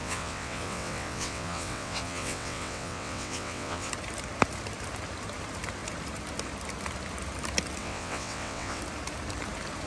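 Steady rain falling, an even hiss with many single raindrops ticking sharply close by, one louder tick about four and a half seconds in.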